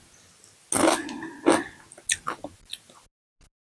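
Crunching of a Doritos tortilla chip being bitten and chewed: a loud crunch about a second in, another just after, then a few fainter crunches that die away.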